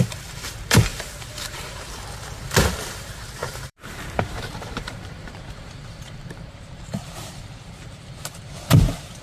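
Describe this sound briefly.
Machete chopping through leafy branches and stems: sharp, separate chops at uneven intervals.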